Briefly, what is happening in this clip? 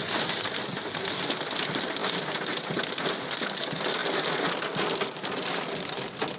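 Heavy downburst rain with hail drumming densely and steadily on a car's roof and windscreen, heard from inside the cabin.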